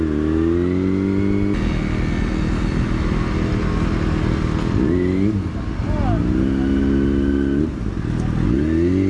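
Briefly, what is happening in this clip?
Motorcycle engine heard from the bike, revving up and dropping back in pitch several times as it pulls away and slows in stop-and-go traffic.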